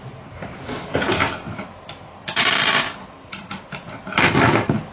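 Plastic K'nex pieces clicking and clattering as they are handled and snapped together on a wooden table, in three short bursts, the loudest about halfway through.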